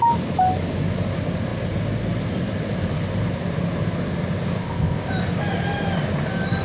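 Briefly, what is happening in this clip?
Kubota DC-105X rice combine harvesters working, a steady engine-and-machinery drone that grows gradually louder as one machine comes closer.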